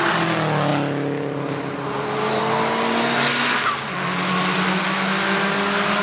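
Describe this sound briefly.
Hill-climb race car engine at high revs.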